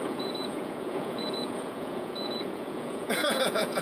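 Steady road and engine noise inside a moving semi-truck cab, with a faint high beep repeating about once a second. A brief louder vocal sound comes near the end.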